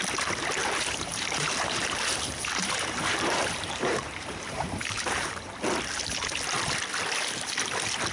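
Motorboat under way at speed: water rushing past the hull and wind buffeting the microphone in uneven surges, over the boat's motor.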